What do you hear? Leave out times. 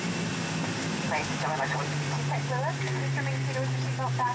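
Airliner's engines heard inside the cabin after touchdown, a low hum falling steadily in pitch as they spool down and the aircraft slows on the runway.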